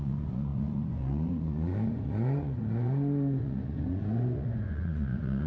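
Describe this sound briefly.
Nissan Skyline R34's engine idling steadily.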